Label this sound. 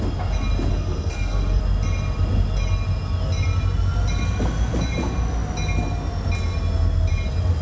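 diesel locomotive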